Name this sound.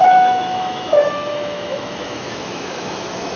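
subway car doors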